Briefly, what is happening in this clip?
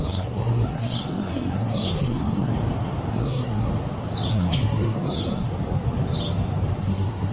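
Outdoor ambience.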